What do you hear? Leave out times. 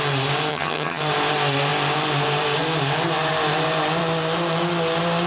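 Dodge Ram turbo-diesel pickup pulling a sled at full throttle: the engine runs hard under heavy load.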